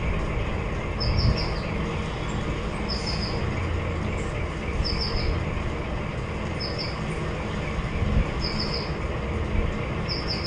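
A bird repeating a short call of three or four quick high chirps about every two seconds, six times, over a steady low rumble.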